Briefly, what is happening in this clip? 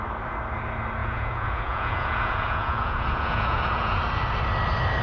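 Airbus A320neo's twin Pratt & Whitney PW1100G geared-turbofan engines at low approach power as the airliner comes in to land, growing steadily louder as it closes in, with a thin whine over the engine noise.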